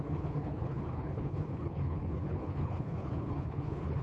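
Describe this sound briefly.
Interior running noise of an MTR M-Train electric multiple unit in motion: a steady loud rumble of wheels on rail and traction equipment, with a faint whine from the traction motors.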